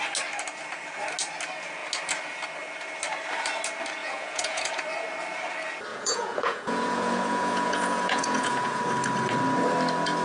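Light metallic clicks and taps of an open-end wrench working a nut on a welded steel bracket, then two sharp metal knocks about six seconds in. After the knocks a steady hum with a high tone sets in.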